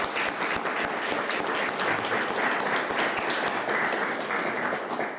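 Audience applauding; the clapping fades out near the end.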